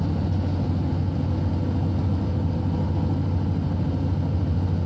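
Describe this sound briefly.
Steady low rumble of a passenger train running at speed, heard from inside the carriage.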